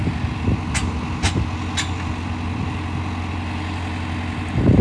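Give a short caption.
The diesel engine of a high-clearance self-propelled crop sprayer idling steadily, with a few short low thumps over it.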